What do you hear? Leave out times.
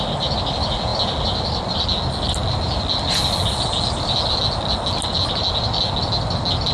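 A steady, high-pitched chorus of frogs calling from the pond, continuous throughout, over a low rumble, with a few faint clicks.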